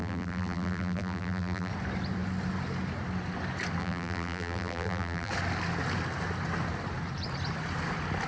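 A steady low engine hum, with wind buffeting the microphone and a few faint clicks.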